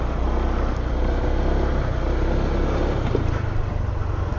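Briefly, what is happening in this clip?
Honda ADV 150 scooter's single-cylinder engine running steadily under way.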